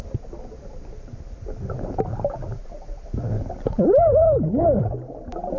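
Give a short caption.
Underwater sound of a diver's breathing and exhaled air bubbles, with water gurgling around the microphone.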